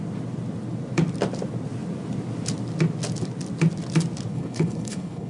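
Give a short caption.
A paintbrush dabbing and stroking Mod Podge over tissue paper on a small wooden piece.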